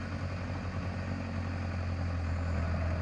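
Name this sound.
tractor engine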